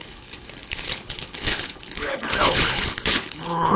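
Wrapping paper being torn and crinkled off a gift box: a run of quick crackling rips from about a second in, with a voice starting just before the end.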